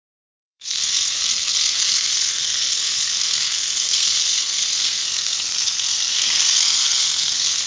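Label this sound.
frying fish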